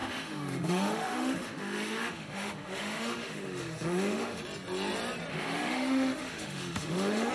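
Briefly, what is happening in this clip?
Car engine revving hard in repeated rises and falls as the car drifts and spins on wet pavement.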